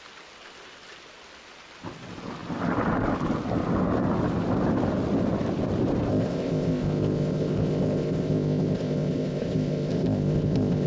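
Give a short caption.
Steady rain falling.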